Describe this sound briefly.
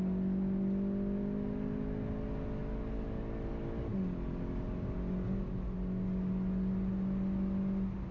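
Golf 7.5 GTI TCR's turbocharged 2.0-litre four-cylinder engine heard from inside the cabin under hard acceleration.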